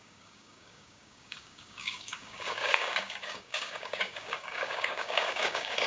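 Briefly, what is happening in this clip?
Close-miked eating and handling sounds.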